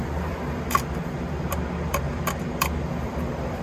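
A hand screwdriver setting and turning a small screw with a star washer into a plastic cover, giving about five light, sharp metal clicks between about one and three seconds in. A steady low hum runs underneath.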